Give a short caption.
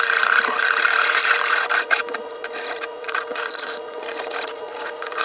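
A hand file scraping along a wooden hammer handle clamped in a vise, in short bursts of strokes separated by pauses. A faint steady hum sits underneath.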